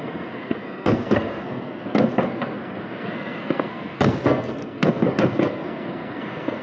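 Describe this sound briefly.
Aerial firework shells bursting in quick succession.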